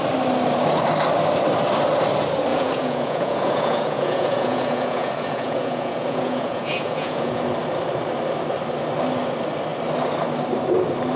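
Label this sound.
truck engine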